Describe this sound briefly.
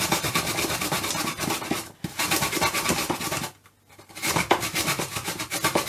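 Peeled fresh ginger root grated by hand on a plastic Tupperware grater plate set on a mixer jug: quick rasping strokes in several runs, broken by short pauses.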